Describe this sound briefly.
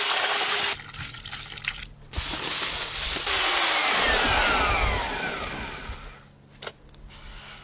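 Cement mortar being mixed in a plastic bucket.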